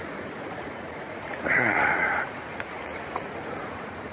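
Surf washing and fizzing among shoreline rocks, a steady wash. About two seconds in, a brief louder sound with a falling pitch rises over it, and a couple of faint clicks follow.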